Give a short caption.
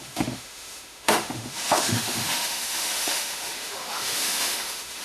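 Dry fan palm fronds rustling and crackling as they are handled and dragged, with several sharp crackles at intervals, over indistinct voices.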